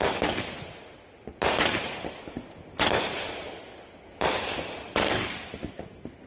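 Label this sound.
fireworks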